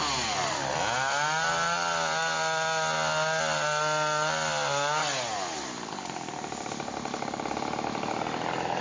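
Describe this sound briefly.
Husqvarna chainsaw revving to full throttle while cutting pecan limbs.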